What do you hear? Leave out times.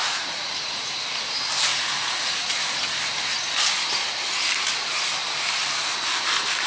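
Small paint roller rolling paint onto a rendered concrete step.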